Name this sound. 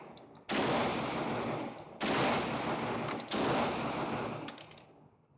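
pistol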